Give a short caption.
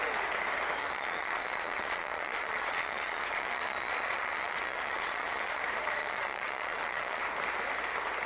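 Concert audience applauding steadily after a live jazz band number.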